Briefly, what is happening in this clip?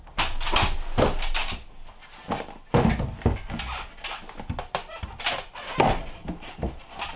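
Irregular knocks, taps and clicks with some rustling, from hand work on a ladder at a log-cabin ceiling: materials being handled and fitted overhead.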